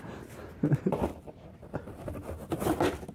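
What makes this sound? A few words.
cardboard box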